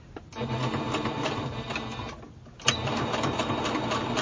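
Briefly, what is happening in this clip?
Electric sewing machine stitching a seam through fabric. There are a few clicks and a brief run.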